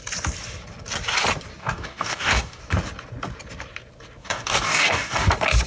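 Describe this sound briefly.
Paper pages of a handmade journal being turned and handled: repeated soft rustles and crinkles, with a few light knocks.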